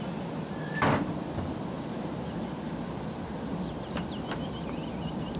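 A front door shutting with one sharp knock about half a second in, then faint birds chirping over quiet outdoor background.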